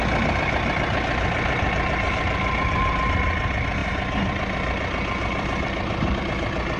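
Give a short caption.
Mahindra Bolero Camper's four-cylinder diesel engine running steadily at a low idle as the pickup crawls slowly down a dirt slope.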